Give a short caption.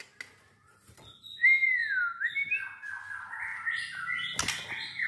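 White-rumped shama (murai batu) singing in full voice: varied phrases of clear whistles that swoop up and down, rapid trills and sharp clicks, broken by short pauses.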